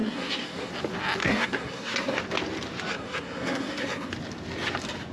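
Scattered light clicks and knocks, with one louder knock about one and a half seconds in.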